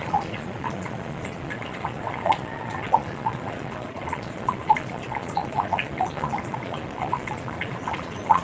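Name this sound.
water drip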